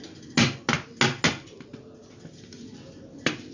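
Sharp knocks of a Kyocera TASKalfa 1800 drum unit's plastic housing being tapped on the bench to shake out waste toner. There are four quick knocks about half a second in and two more near the end.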